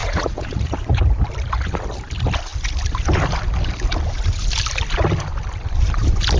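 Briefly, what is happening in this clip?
Solo canoe being paddled, heard through a boat-mounted action camera: paddle strokes splashing and the paddle knocking against the gunwale come through as repeated thumps over a steady low rumble.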